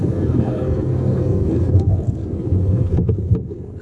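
Steady low rumble of wind and sea buffeting the camera's microphone on a kayak at sea, with a few sharp knocks near the end as a fishing rod is snatched from its holder.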